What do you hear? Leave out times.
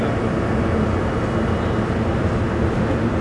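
Steady low rumble and hum of a car ferry's engines running while the ship lies at the berth.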